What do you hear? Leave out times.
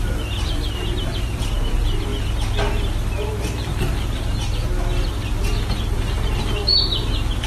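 Newly hatched quail chicks peeping: many short, high, falling peeps, overlapping without pause, over a low steady hum.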